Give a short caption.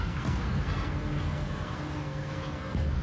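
Steady low drone of a fishing boat's engine, broken by three sharp knocks.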